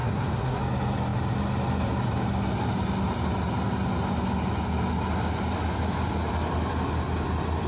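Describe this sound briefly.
Massey Ferguson 241 tractor's diesel engine running steadily, with a higher machine whine above it that slowly wavers in pitch.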